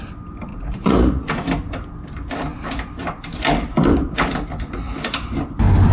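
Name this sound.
drill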